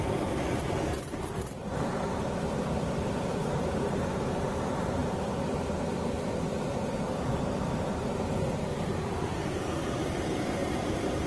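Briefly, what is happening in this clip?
Car driving on a snow-packed street, heard from inside the cabin: a steady rumble of engine and tyres, with the engine note falling a couple of times as the speed changes.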